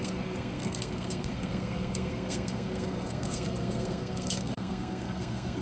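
Garlic cloves being peeled by hand, the dry papery skins crinkling in scattered light crackles over a steady low hum.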